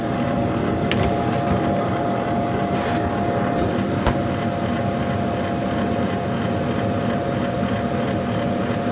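Artograph AG100 opaque art projector running with a steady whirring hum and a held tone. Light clicks and taps, the loudest about half a second in and again near the middle, as a picture and a plastic cover plate are laid on its copy glass.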